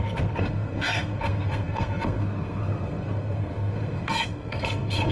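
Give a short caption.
Knife mincing garlic on a cutting board.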